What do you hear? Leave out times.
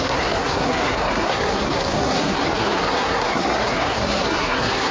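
Steady rush of wind on the microphone, mixed with the hiss of a snowboard sliding over packed snow, as the rider descends a ski run.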